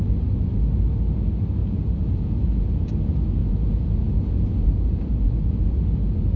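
Steady low rumble inside the cabin of an Airbus A320-232 on approach: its IAE V2500 turbofan engines and the airflow over the airframe, heard from a seat behind the wing.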